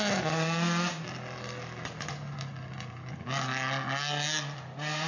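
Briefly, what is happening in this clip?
Rally car engines revving hard through corners, the pitch climbing and dropping again and again with gear changes and lifts off the throttle, one car after another.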